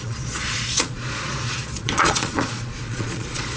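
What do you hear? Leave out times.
Sheets of patterned paper being handled and flipped, giving a few brief rustles and flaps.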